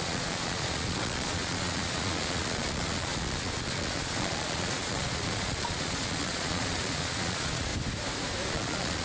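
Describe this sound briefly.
Steady rush of a tall waterfall, Tiger Falls, and its stream, an even, constant noise of falling and running water.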